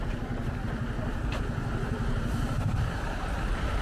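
Steady low engine rumble, with one faint click about one and a half seconds in.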